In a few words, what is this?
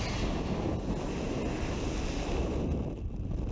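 wind noise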